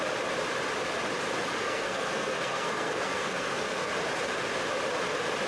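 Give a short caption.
Steady background noise of an indoor practice hall, an even hiss with a faint wavering hum and no bat-on-ball strike.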